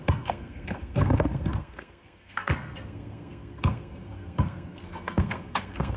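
Basketball bouncing on a concrete driveway during one-on-one play: a run of sharp, irregularly spaced bounces, with a lull about one and a half to two and a half seconds in.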